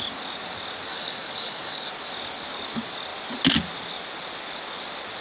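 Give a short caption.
Insects chirping steadily in a high, even trill.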